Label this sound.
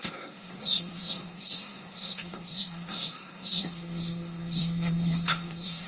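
lighter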